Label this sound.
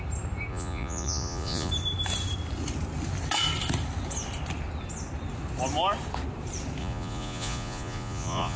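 outdoor ambience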